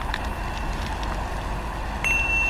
dvorjane, drava river - power line, metal bell, stones, river
Starše, Slovenia, 9 August 2015